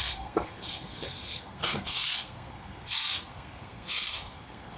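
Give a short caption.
Close breathing.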